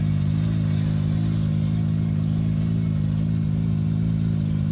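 Side-by-side UTV engine idling steadily, close and loud.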